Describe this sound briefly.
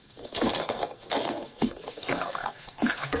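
A glittery hard-plastic nesting egg being pulled open and handled, with a run of clicks, knocks and rustly clatter.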